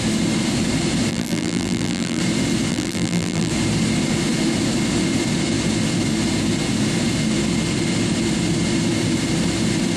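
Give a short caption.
Steady cabin noise of a Boeing 777-300ER taxiing after landing: its GE90 engines running at taxi idle, heard from inside the cabin as a low rumble with a faint steady whine.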